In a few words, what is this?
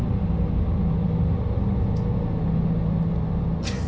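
rumble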